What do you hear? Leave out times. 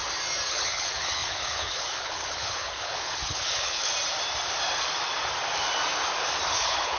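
Steady rushing engine noise from outdoor traffic, slowly growing louder.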